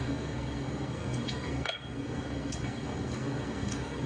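Eating sounds from spicy beef bone marrow: scattered small clicks of biting and a metal spoon working inside the bone, with one sharp clink about two seconds in. A steady low hum runs underneath.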